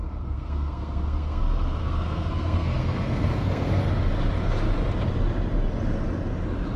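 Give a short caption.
Loaded logging truck's diesel engine running under way.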